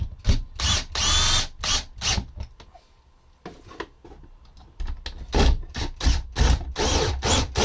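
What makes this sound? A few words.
cordless drill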